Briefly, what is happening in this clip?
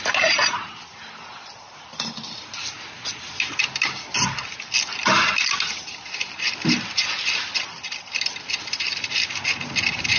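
Hand work on the starter's wiring under a 2015 Ram 1500: quiet, irregular clicks and light rattles of plastic clips and metal as a gloved hand grips and pulls the wiring loom.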